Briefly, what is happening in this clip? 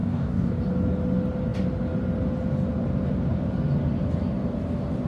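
Inside a Sydney Trains Millennium electric train carriage on the move: a steady low rumble of wheels on the rails with a thin motor whine that rises slowly, and a few faint clicks.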